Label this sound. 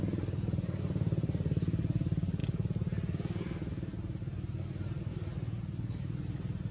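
engine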